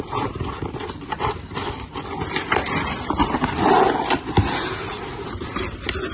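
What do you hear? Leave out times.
A cardboard shipping box handled and opened by hand: flaps pulled open and folded back, with scraping and rustling of cardboard.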